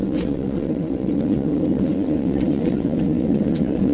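Airliner's engines droning steadily, heard from inside the cabin as the plane moves along the runway, with a strong steady hum and a few light clicks.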